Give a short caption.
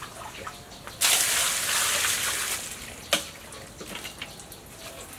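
Water poured from a plastic dipper over peeled taro roots in a plastic colander, splashing into a basin below.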